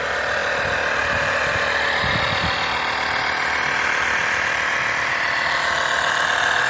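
A machine running steadily under an even hiss, with no change in pitch or level.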